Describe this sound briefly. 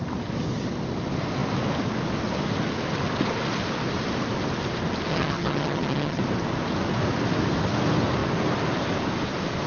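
Ocean surf breaking and washing up a sandy beach.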